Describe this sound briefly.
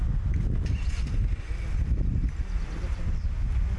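Wind buffeting the camera's microphone: a loud, low rumble that flutters up and down in level.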